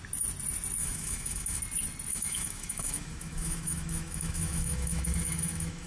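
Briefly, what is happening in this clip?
Light jingling and rattling from a dangled cat teaser toy being jiggled.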